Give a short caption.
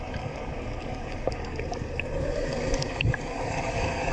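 Underwater ambience picked up by a submerged camera: a muffled rushing and gurgling of water and bubbles.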